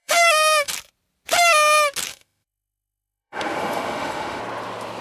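Two short horn-like tones, each under a second long and sagging slightly in pitch, sounded about a second apart. From about three seconds in comes a steady rushing noise of outdoor road ambience.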